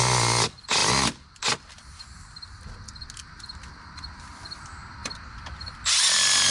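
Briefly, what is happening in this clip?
Cordless drill driving mounting screws for an electrical disconnect box into a house wall.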